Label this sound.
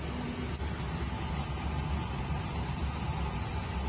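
engine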